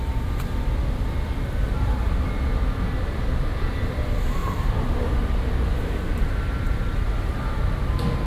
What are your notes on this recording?
The town's noon time, The school bell, rubbish truck, Environmental sound